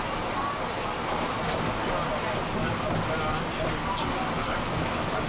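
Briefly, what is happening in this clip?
Steady rumble of a city bus in motion, heard from inside the passenger cabin, with passengers talking indistinctly in the background.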